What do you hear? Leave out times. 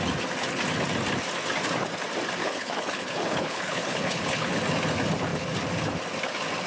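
Kubota DC-105X combine harvester's diesel engine running steadily under load while the machine cuts and threshes rice, a dense mechanical din.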